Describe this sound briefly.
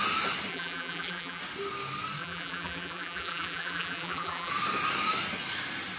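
Slot car's small electric motor whining as it laps a banked oval track.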